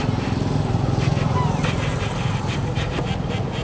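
Outdoor ambience: a steady low hum with scattered short clicks and rustles, and a faint brief call about one and a half seconds in.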